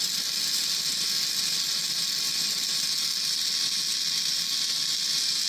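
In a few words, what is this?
servo motor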